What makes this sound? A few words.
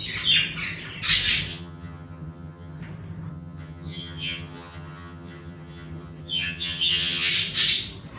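budgerigar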